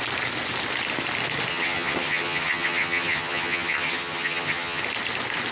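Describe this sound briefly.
Steady rain falling on a wet paved street, an even hiss with many separate drops ticking close by.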